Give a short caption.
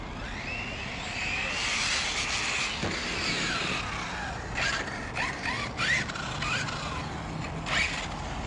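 Radio-controlled cars running on asphalt, their motors whining up and down in pitch as they accelerate and slow.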